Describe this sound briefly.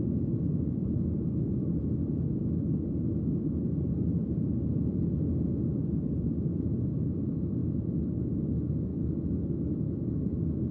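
Cabin noise of a Boeing 737 climbing just after takeoff, heard inside over the wing: the jet engines and rushing air make a loud, steady low rumble.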